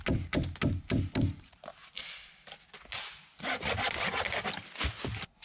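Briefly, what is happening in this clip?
Wood being sawn by hand.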